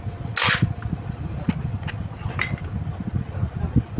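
Metal parts of a lathe apron being handled during disassembly: one sharp, loud clack about half a second in, then a few light clicks over a low handling rumble.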